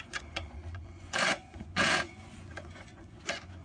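Socket ratchet clicking in short bursts, three in all, the last at the very end, as the clutch pressure-plate nuts are tightened down a little at a time.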